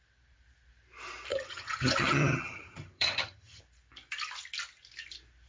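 Water running and splashing at a bathroom sink, loudest about two seconds in, followed by several short splashes as water is splashed onto the face during a wet shave.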